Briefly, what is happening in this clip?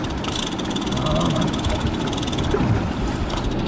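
Heavy fishing reel under load in a fight with a large fish.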